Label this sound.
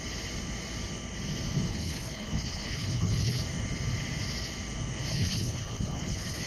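insects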